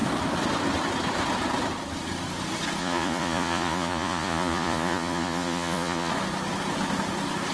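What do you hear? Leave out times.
Wood chipper's engine running steadily, a heavy mechanical drone.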